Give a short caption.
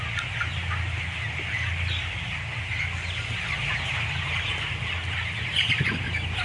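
A large flock of 28-day-old broiler chickens clucking and peeping together in a dense, continuous chatter, over a steady low hum.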